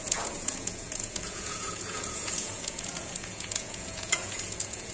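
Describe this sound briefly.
Flattened, spice-coated chicken pieces frying in mustard oil in a black tawa: steady sizzling with many small crackles and pops.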